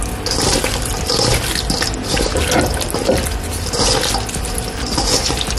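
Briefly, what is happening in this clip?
Soft, irregular wet squishing and slithering as hands rub seasoning into small raw sprats in a stainless steel bowl, with occasional light clicks of fish and fingers against the bowl.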